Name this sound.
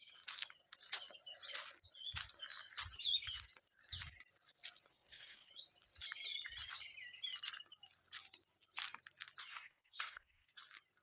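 insects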